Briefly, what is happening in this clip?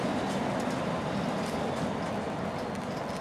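Inside a 2002 Blue Bird CS transit bus with a Cummins ISC diesel, cruising at highway speed: a loud, steady rumble of engine, tyres and wind with a thin high whine.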